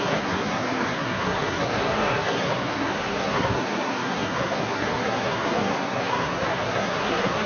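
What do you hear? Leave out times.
Loud, steady rush of a waterfall, Vernal Fall on the Merced River.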